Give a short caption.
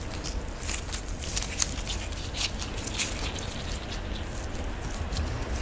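Gloved hands kneading and shaping soft wagashi dough: faint rubbing and rustling of the gloves, with scattered small clicks and a few sharper taps.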